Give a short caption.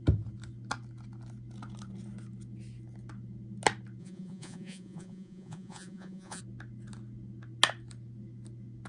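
A hard plastic phone case being handled and fitted onto an iPhone.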